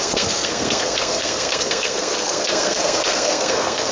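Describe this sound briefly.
Steady rain in a storm, with many separate drops ticking sharply close to the microphone.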